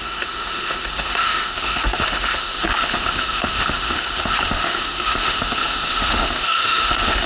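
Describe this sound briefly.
Wheelchair rolling over pavement, its wheels and frame rattling with many small clicks and knocks, over a steady high whine.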